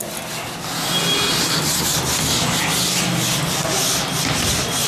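Handheld whiteboard eraser rubbing back and forth across a whiteboard, wiping off marker writing: a dry scrubbing sound in quick repeated strokes.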